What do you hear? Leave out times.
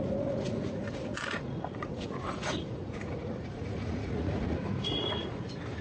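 Scattered metallic clicks, taps and knocks of a T-handle socket wrench being set on and turned against the bolts of a scooter's plastic CVT cover as it is refitted.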